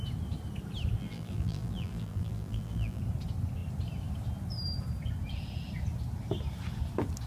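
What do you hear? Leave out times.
Marsh birds giving short calls and chirps, mostly quick downward-sliding notes scattered throughout, over a steady low rumble.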